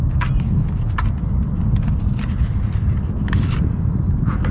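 Wind buffeting the microphone, a steady low rumble, with scattered light clicks and crackles as a spool of braided fishing line is handled.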